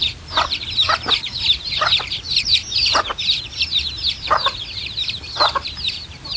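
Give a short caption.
A brood of baby chicks peeping nonstop: many short, high, falling chirps. About a dozen short, lower clucks from the mother hen are spread through it.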